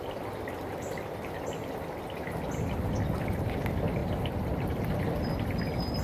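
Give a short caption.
White-tailed buck chewing apples close by: a steady wet chewing with many small crunches and clicks. Faint short high chirps sound now and then in the background.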